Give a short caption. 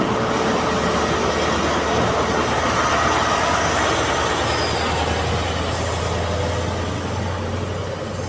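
A CrossCountry Voyager diesel multiple unit runs in along the platform line.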